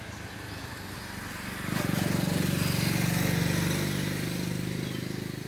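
A motor vehicle engine passing by: it swells up about one and a half seconds in, runs loudest for a moment, then slowly fades away.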